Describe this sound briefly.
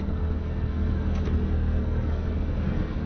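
Yamaha MT-07's parallel-twin engine running steadily as the motorcycle rides along, under a constant rushing noise.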